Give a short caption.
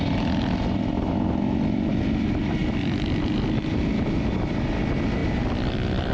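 Dual-sport motorcycle engine running while riding, its pitch drifting up and down with the throttle, under a steady rush of wind and road noise.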